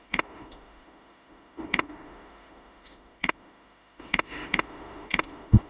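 Computer mouse clicking: about six sharp, separate clicks at irregular intervals, some heard as a quick double click of press and release.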